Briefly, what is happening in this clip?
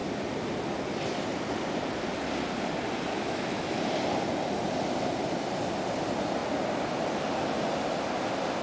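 Ocean shore-break waves crashing and washing up the beach in a continuous loud rush of whitewater.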